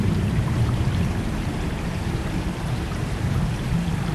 Trumbull, CT, USA - Sounds of a Bird Feeder, CT
Crocus Lane, Avon, Connecticut
Sounds of a Bird Feeder. Mainly red cardinals.
by Carlo Patrão